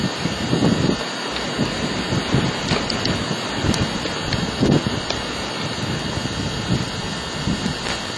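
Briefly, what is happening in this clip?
Wind buffeting the microphone.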